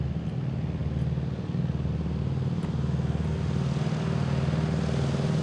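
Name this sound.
radial engine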